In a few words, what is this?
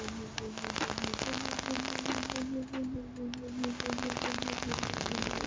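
vape coil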